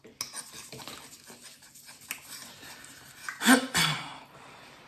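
Close-miked eating sounds: light clicks and soft wet sounds of a fork twirling creamy pasta against a wooden spoon, then a short loud mouth sound about three and a half seconds in as a forkful of pasta goes into the mouth.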